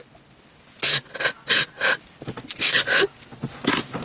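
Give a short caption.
A woman crying: a string of short sobbing breaths and sniffles, about eight in all, with brief pauses between them.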